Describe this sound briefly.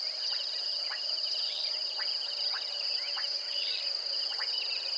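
Night chorus of crickets and other insects: a steady high-pitched trilling at two pitches, with many short chirps scattered through it.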